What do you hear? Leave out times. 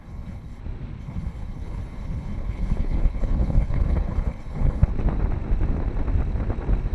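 Wind buffeting the microphone of a bicycle-mounted camera while riding, a dense low rush mixed with road noise.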